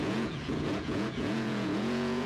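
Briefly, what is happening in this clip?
Grave Digger monster truck's supercharged V8 engine revving up and dropping back over and over, heard from inside the cab.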